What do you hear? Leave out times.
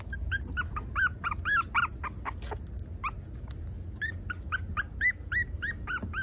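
Four-week-old Maltese puppies whimpering and crying, many short high-pitched squeals coming in bursts with brief lulls between them.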